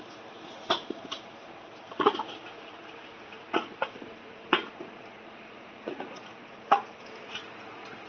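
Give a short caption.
Peeled onions being tossed into a steel bowl.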